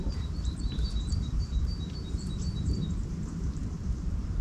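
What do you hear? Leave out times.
Birds singing.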